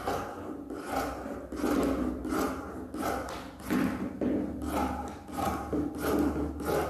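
Fabric scissors cutting through several layers of upholstery fabric, a steady run of snips, one every half second or so.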